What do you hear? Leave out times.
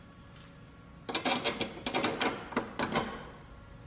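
Light knocks and scrapes of a CNC-cut wooden prototype brace being pushed and shifted against a car's metal underside and subframe while it is test-fitted, coming in three bouts of quick clatter.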